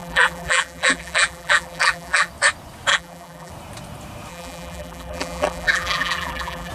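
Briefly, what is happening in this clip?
Turkey yelping.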